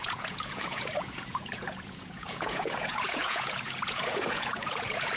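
Small waves washing onto a sandy beach: a fizzing wash of surf that swells and fades, rising twice, about three seconds apart.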